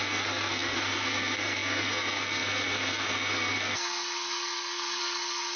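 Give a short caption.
Small metal lathe running while a steel sleeve is machined: a large drill bit boring through the 1045 steel, and a boring bar opening up the bore. The sound switches abruptly several times between the drilling, with a strong motor hum, and the boring-bar cut, which carries a steady high whine over the running lathe.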